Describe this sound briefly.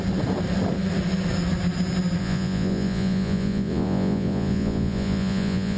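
FPV drone's electric motors and propellers buzzing steadily in flight, heard from the onboard camera.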